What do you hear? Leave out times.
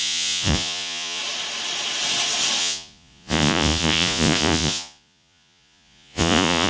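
Prestige pressure cooker venting steam through its weight valve, the 'whistle' that shows it is up to pressure with the dal cooking inside: a steady hiss.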